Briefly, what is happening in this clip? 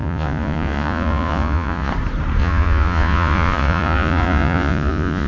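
A car driving past on the street.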